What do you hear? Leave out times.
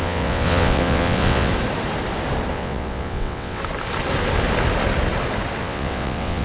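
Ocean surf.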